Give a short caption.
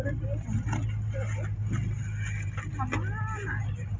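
Car engine running steadily at low road speed, heard from inside the cabin as an even low drone, with quiet talk over it.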